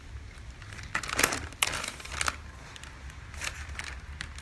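Sheets of dotted pattern paper rustling and crinkling in a series of short bursts as hands smooth and shift them on a table.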